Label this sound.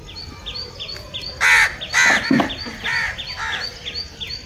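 crow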